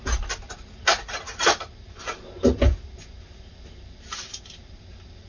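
Crinkling and rustling of a paper wrapper being handled, with sharp crinkles about a second and a half and one and a half seconds in, and a dull thump on the counter about two and a half seconds in.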